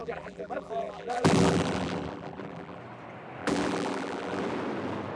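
Two loud blasts of weapons fire about two seconds apart, each followed by a long echo that slowly dies away.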